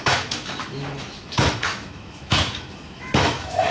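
A large fish-cutting knife chopping through a fish head on a wooden chopping block: four hard strikes about a second apart, with lighter knocks between. A steady hum starts near the end.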